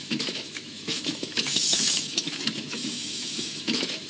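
Automated watch-assembly machine running: quick irregular clicks and the clatter of small metal parts, with recurring bursts of hiss.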